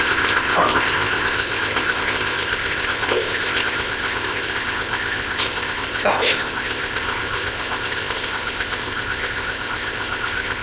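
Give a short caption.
Band sawmill's engine running steadily without cutting.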